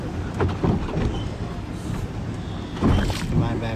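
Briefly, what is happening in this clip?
Wind buffeting the microphone over the low wash of water around a drifting boat.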